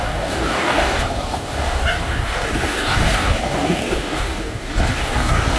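Small sea waves washing onto a sandy beach, their hiss rising and falling, with wind buffeting the microphone in a low rumble.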